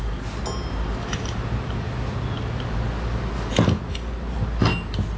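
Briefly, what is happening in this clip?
Screwdriver and small steel pins clicking and clinking against a Honda Activa scooter's cylinder head as the pins are pushed home: irregular sharp metallic taps.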